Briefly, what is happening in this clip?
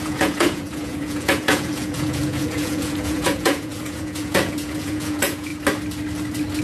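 Small hanging electric fans with plastic blades running unbalanced and wobbling, giving sharp, irregular plastic clicks and clacks over a steady motor hum.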